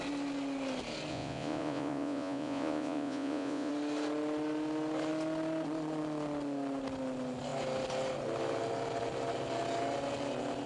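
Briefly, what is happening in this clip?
Honda race car's four-cylinder engine heard from inside the cockpit under hard acceleration.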